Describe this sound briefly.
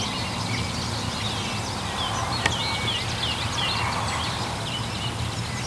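Songbirds singing quick, high chirping phrases throughout, with wild turkey gobbling mixed in.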